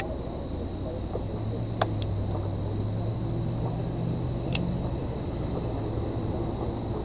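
A low engine hum, like a vehicle running, that swells from about half a second in and fades near the end. A few sharp clicks come early and twice more, and a thin high whine holds steady under it all.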